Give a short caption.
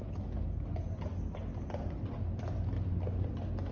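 A horse's hooves clip-clopping on hard ground in irregular steps, over a steady low rumble and background voices.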